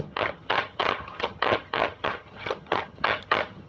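A tarot deck being shuffled by hand: a quick, even run of soft card slaps, about four a second.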